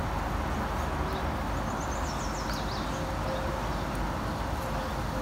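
Steady outdoor background noise with a low rumble, and a brief run of faint, high bird chirps a little over one and a half seconds in.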